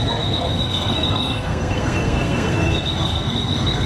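Steady rushing of the flooded Narayani river, with a high-pitched steady whine over it that drops out for about a second in the middle.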